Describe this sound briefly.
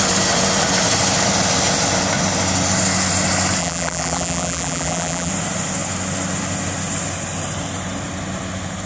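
Kubota rice combine harvester running steadily while harvesting: a deep diesel engine hum under the wide, even whir of its cutting and threshing machinery.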